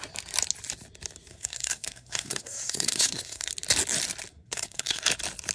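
Foil wrapper of a 2022 Topps Series 1 baseball card pack being torn open and crinkled by hand: a dense crackle of rustling and sharp crinkles, with a brief pause about four and a half seconds in.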